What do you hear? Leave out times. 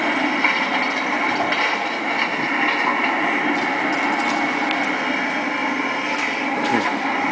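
Background voices over a steady hum, with a few short clicks and knocks.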